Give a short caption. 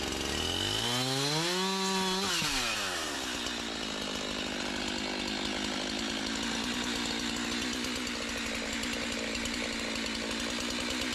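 Two-stroke Jonsered chainsaw cutting through a dead tree trunk.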